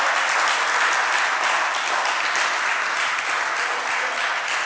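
Congregation applauding with many hands clapping, the applause slowly dying down.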